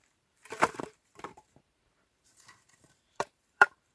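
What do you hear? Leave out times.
Pieces of split firewood knocking and clattering against each other as they are picked up from a woodpile and set down.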